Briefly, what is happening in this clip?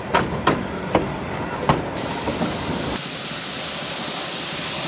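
Narrow-gauge steam locomotive moving off slowly, steam hissing from its cylinders.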